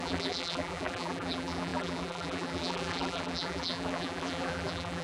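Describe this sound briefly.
Small birds chirping in short, high clusters of notes, a couple of times, over a steady background hiss and a faint low hum.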